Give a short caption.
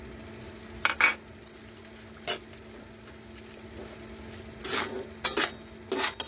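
Metal slotted spatula clinking and scraping against a stainless steel pan in irregular strokes while fried meat and vegetables are stirred into sweet and sour sauce. A steady low hum runs underneath.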